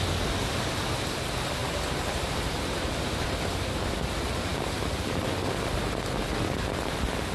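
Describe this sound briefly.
Steady rain falling on a wet paved street, with a low rumble coming and going underneath.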